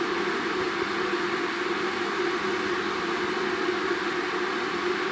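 Philips 1.7-litre stainless-steel electric kettle heating water, giving a steady rushing hiss that does not change.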